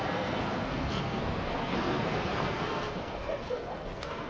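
Baltic Sea surf breaking and washing up the beach, a steady rushing noise, with wind on the microphone.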